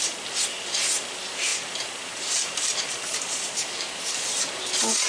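Sandwich bread being grated into crumbs on a metal box grater: soft, irregular scraping strokes, with louder ones near the end.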